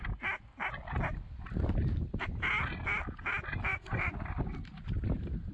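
Rapid runs of duck quacks, the longest from about two to four seconds in, over wind rumbling on the microphone.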